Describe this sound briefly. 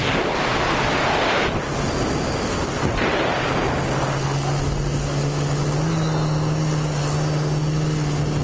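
TBS Discovery Pro quadcopter's brushless motors and propellers humming in flight under heavy wind rush on the onboard microphone, the motor tone stepping up and down in pitch several times as the throttle changes.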